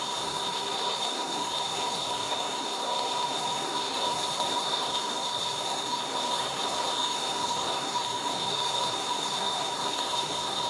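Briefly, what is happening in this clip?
CNC milling machine spindle running steadily while a small end mill thread-mills a four-start worm into the blank, under a spray of coolant mist. A constant whine with an even hiss over it.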